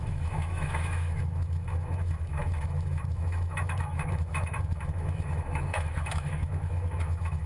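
Pinzgauer off-road truck driving on a woodland track, heard from its open rear bed: a steady low rumble from the drivetrain, with the body and load bed rattling and knocking over bumps, one sharp knock about five and a half seconds in.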